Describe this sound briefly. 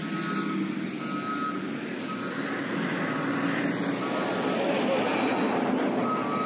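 Motor grader reversing, its back-up alarm beeping steadily over the running diesel engine.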